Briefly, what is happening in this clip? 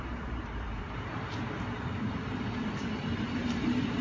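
DB Class 425 electric multiple unit pulling into the platform and passing close by, its running and rolling noise growing louder.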